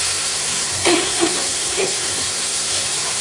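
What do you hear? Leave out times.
Shower running behind the curtain: a steady hiss of water spray.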